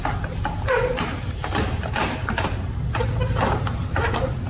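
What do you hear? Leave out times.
A spatula stirring thick jaggery-and-flour dough in a steel pan, knocking and scraping against the pan in quick, irregular strokes. A low steady hum runs underneath.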